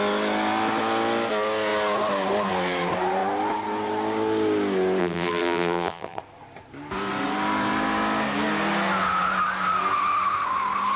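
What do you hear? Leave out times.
Rally car engines revving hard on a climb, the pitch rising and falling as the drivers shift and lift for bends.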